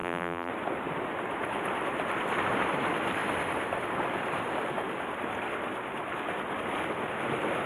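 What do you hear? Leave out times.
Steady rush of sea waves and wind, even and unbroken.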